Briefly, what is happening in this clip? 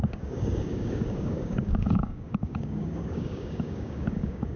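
Wind buffeting the microphone in uneven gusts, over the wash of sea waves breaking against a rocky shore.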